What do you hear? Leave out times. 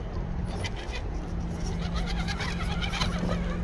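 Small electric motor of an RC rock crawler running with a steady low whir as the truck works on a wooden obstacle, with faint bird chirps.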